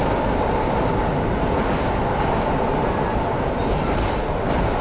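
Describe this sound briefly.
Tobu 10030 series electric train running, heard from inside the car.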